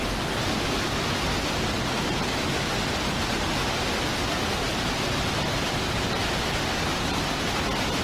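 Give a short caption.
Steady rush of a waterfall pouring into a narrow rock gorge.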